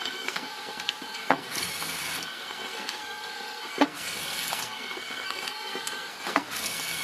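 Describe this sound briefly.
LAB500 automatic labelling machine running with its feeder and conveyor belt.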